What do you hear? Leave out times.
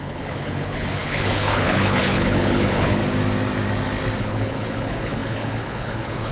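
A vehicle passing out of sight.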